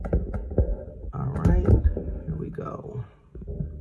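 Handling noise from a cardboard Bible box: a run of light clicks, knocks and rubbing as it is picked at and opened, with a brief unclear murmured voice in the middle.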